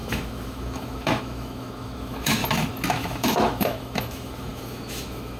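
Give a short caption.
Frying pan of olive oil heating on a gas burner, giving scattered sharp clicks and pops.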